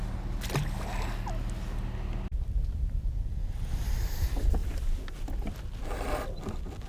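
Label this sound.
trolling motor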